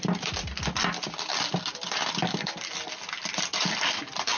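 Clear plastic shrink-wrap being peeled and torn off a cardboard toy box, crinkling and crackling steadily throughout.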